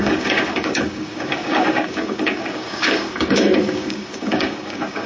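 Metal clicks, scrapes and clunks of a steel workpiece being fitted into a mini lathe's three-jaw chuck and the chuck being turned by hand. There is one louder clunk about three and a half seconds in.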